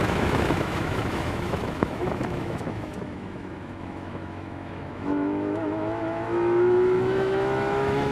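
Porsche 911 GT3 RS's naturally aspirated 4.0-litre flat-six heard from inside the cabin at a track. The engine note drops away as the car brakes hard and downshifts from fifth to third, leaving wind and tyre noise with a sharp crack about one and a half seconds in. The engine comes back in about five seconds in and climbs steadily in pitch at full throttle in third gear.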